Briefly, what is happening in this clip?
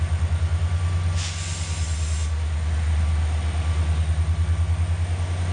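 CFR Class 65 diesel-electric locomotive running with a loud, steady low engine hum.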